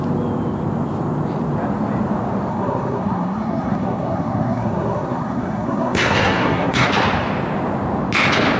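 Three shotgun shots in quick succession, the first about five and a half seconds in, the last a little over a second after the second, each trailing off in a short echo.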